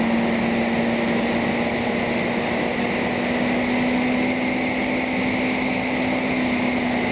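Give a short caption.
A motor engine drones steadily, its pitch drifting slowly up and down.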